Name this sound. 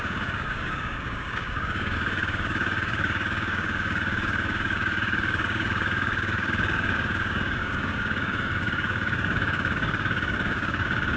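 motorcycle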